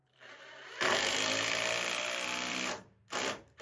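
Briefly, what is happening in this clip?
Timber-framing work sounds.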